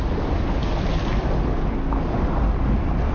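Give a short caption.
Steady wind rumble buffeting the camera microphone aboard a boat at sea, with the wash of water against the hull underneath.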